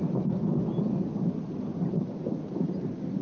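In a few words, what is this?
thunder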